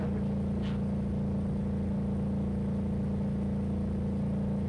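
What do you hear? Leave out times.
Generator running with a loud, steady hum that does not change.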